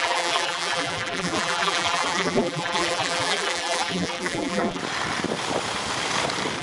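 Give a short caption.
Wind rushing over the microphone during a fast downhill ski run, with the steady hiss of skis sliding over groomed snow. The wind buffets in short flutters throughout.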